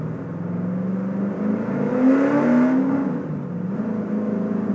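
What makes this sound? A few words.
car engine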